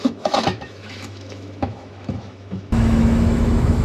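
Light clicks and knocks of a fuel-level sending unit being handled and fitted back into the fuel tank opening. About three seconds in, a sudden switch to a gas-station fuel nozzle filling the tank: a loud steady rush with a brief hum.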